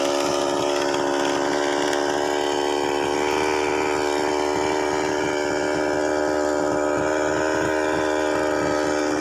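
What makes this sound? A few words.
chainsaw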